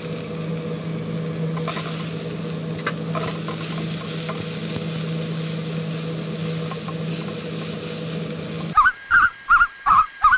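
Chopped onion sizzling in hot oil in a frying pan as it is stirred with a spatula. About nine seconds in, the frying sound cuts out abruptly and a run of about a dozen loud, short, high chirps follows, roughly three a second.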